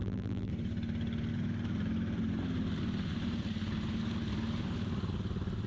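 ATV engine running steadily under load while the machine works through deep water, its pitch rising slightly about one and a half seconds in.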